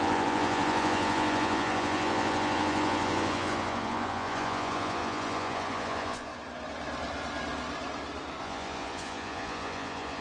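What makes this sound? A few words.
diesel locomotive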